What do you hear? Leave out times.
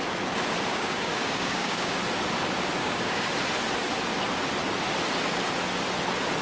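Steady, loud rush of churning water in an indoor dragon boat paddling tank, the water stirred up by a crew paddling hard.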